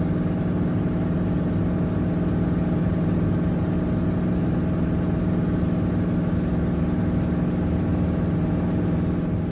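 Piper Super Cub's piston engine and propeller running steadily in flight, heard from inside the cockpit as an even, unchanging drone.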